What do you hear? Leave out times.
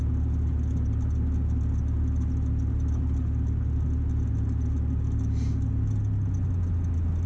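Chevy S10 pickup's straight-piped exhaust droning low and steady under way, heard from inside the cab.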